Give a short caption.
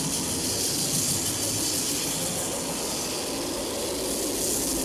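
Cars of a mixed-freight train rolling steadily past on the near track: a continuous rush of steel wheels on rail.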